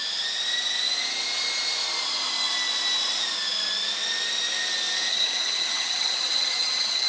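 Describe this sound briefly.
Small electric coaxial RC helicopter's motors and rotors whining at near-hover throttle, the pitch sagging and rising as the throttle and sticks are worked.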